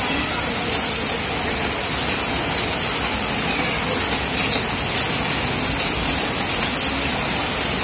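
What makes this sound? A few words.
rain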